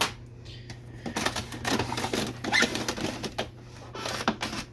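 Plastic housing parts of an Epson inkjet printer clicking, knocking and rattling as they are handled and lifted by hand, a dense run of small clicks in the middle.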